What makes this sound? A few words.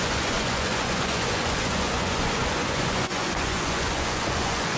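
stream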